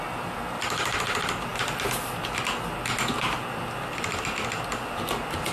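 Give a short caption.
Computer keyboard typing: three short bursts of rapid keystrokes.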